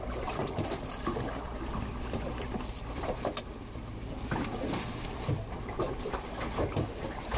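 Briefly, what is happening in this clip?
Wind and water noise aboard a small fishing boat on choppy water, with a steady low rumble and scattered knocks and clatter from gear on deck.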